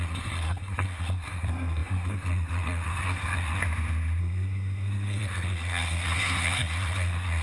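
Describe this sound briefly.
Wind rushing over the microphone of a camera mounted on a hang glider's wing in flight.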